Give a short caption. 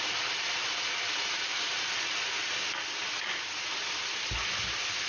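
Coated verdinhos (blue whiting) deep-frying in hot oil in a frying pan: a steady, dense sizzle.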